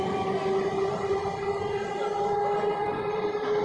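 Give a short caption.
Electric local train (EMU) running through a station.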